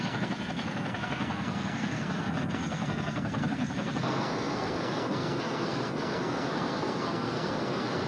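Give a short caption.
Chinook helicopter's engines and rotors running, a loud steady noise without pause.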